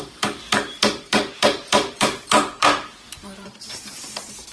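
Small hand hammer tapping into the edge of a particleboard cabinet panel: about ten quick, evenly spaced blows, roughly three a second, that stop about three seconds in.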